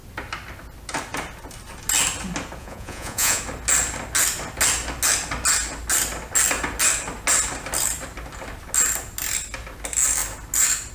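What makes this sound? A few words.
ratchet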